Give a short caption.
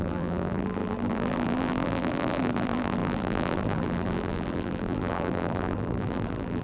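Yamaha R1 inline-four engine pulling hard from a standstill.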